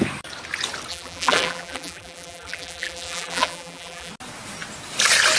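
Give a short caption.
Raw beef being washed by hand in a stainless steel bowl of water: water sloshing and splashing as the pieces are handled.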